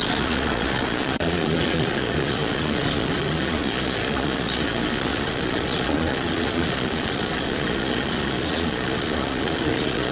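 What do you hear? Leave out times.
Military jeep's engine idling steadily.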